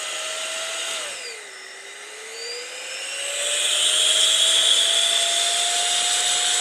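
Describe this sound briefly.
Cordless electric air duster's fan motor running with a steady high whine and rush of air.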